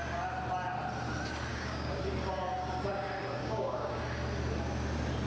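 Radio-controlled short course trucks racing: motor whine rising and falling over a steady low hum, with a voice over it.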